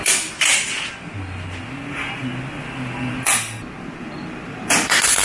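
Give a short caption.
MIG welder laying a tack weld on steel plate.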